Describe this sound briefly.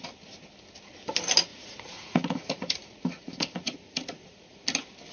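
Hand work on a wooden bench: small wooden pieces knocking and clicking as they are handled and set down, and plastic one-handed quick-release bar clamps ratcheting shut around them. The clicks and knocks come in irregular clusters with short pauses between.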